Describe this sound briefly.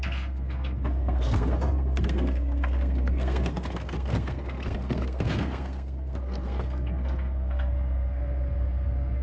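An excavator's diesel engine runs steadily while its bucket and thumb crush and tear the rusted cab of a pickup truck, with constant irregular crunching, cracking and breaking of sheet metal and windshield glass.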